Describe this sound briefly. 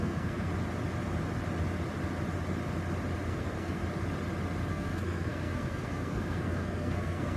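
Electric blower fans of many Christmas inflatables running together.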